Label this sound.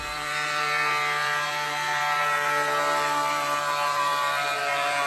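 planer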